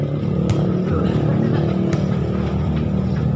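A motor vehicle engine runs steadily with a low rumble. Over it come three sharp smacks of a volleyball being hit during a rally.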